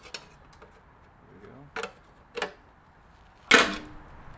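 A few light, isolated clicks and taps, then a sharper knock about three and a half seconds in: handling noise from the work.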